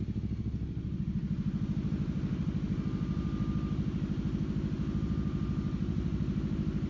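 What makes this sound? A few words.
engine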